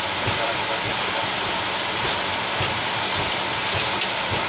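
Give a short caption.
Cockpit noise of a Bombardier Global 6000 business jet rolling along a concrete runway after touchdown: a steady rush with light, irregular thumps as the wheels run over the slab joints.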